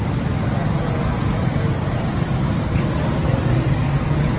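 Steady road traffic noise, cars and motorbikes passing on a wet road.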